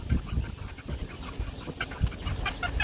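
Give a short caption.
Soft thumps and knocks of chicken drumsticks being pressed into a metal tray of seasoned flour, with short repeated clucking calls in several quick runs.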